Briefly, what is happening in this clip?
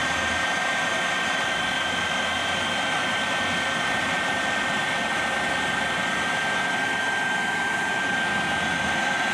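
The Shockwave jet truck's three Pratt & Whitney J34 jet engines idling, a loud steady rushing noise with a high whine held on one pitch.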